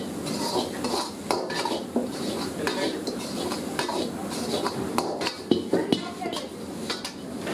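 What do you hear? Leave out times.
Metal ladle clanking and scraping against a steel wok in quick, irregular strokes as fried rice is stirred and tossed over a gas flame, with the rice sizzling underneath.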